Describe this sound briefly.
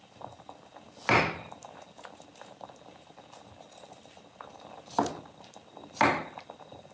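A kitchen knife cutting broccoli on a wooden chopping board: a few sharp knocks spaced out by long quiet gaps.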